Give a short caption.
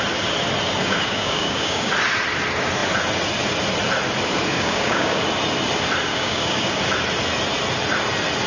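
Toilet roll packing machine for plastic film running.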